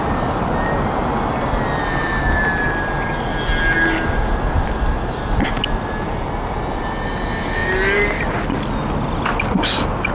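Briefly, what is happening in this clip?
Small electric RC airplane motor with a high whine that wavers up and down in pitch as the throttle changes, over a steady rush of wind.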